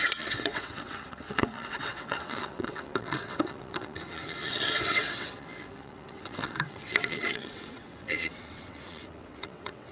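Close handling noise: rustling, scraping and clicking against the microphone, with a longer rustle about four and a half seconds in, as the camera is moved and the fish finder in its fabric case is handled.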